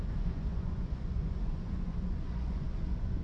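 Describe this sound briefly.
Steady low rumble and rushing noise of the ferry Ogasawara Maru under way, heard from its open deck: engine drone and churning wake water, with wind on the microphone.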